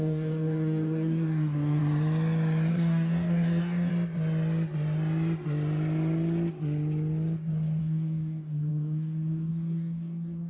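Dodge Ram's Cummins straight-six diesel held at high revs, its note steady and loud, cutting out briefly about six times in quick succession before easing off near the end.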